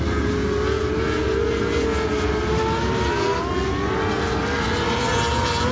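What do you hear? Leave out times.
Two 600 mini sprint race cars' 600cc motorcycle engines running hard, their pitches rising and falling as they accelerate down the straights and lift for the turns.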